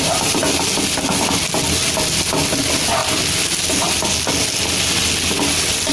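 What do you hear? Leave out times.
Boiled baby potatoes and onion masala sizzling in oil in a nonstick pan, with a spatula stirring and scraping through them in irregular strokes over a steady frying hiss.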